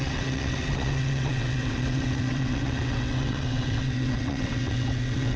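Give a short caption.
A 1975 6 hp two-stroke outboard motor running steadily at full throttle, pushing a small aluminium boat, with water rushing along the hull.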